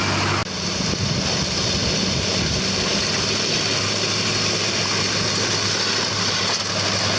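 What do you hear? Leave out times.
Pickup truck engine running steadily under load as it pushes a front-mounted grader along a gravel dirt road, over the constant scrape and crunch of gravel under the blade and tyres. The engine's pitch shifts suddenly a few times.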